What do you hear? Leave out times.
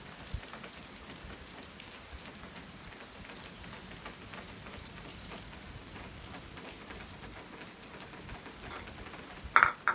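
Light rain falling, a steady hiss scattered with small drop ticks.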